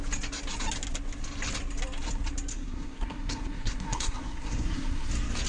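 Renault Trucks Sherpa's diesel engine and drivetrain running steadily under load, heard from inside the cab as the truck crosses rough dirt ground. Frequent short rattles and knocks from the cab and fittings jolting over the terrain.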